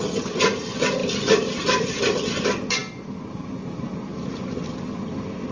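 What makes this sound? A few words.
ladle stirring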